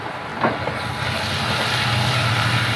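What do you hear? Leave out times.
Onions and spice powders sizzling in hot oil in a kadai while being stirred.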